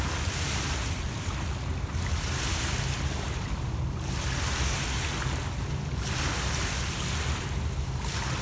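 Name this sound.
lake waves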